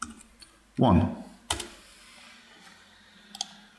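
A few sharp, isolated clicks from a computer keyboard and mouse, the loudest a little under two seconds in and fainter ones near the start and the end.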